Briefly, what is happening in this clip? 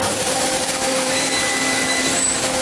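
CNC milling machine face-milling a metal block: a steady cutting hiss with a constant whine of several tones.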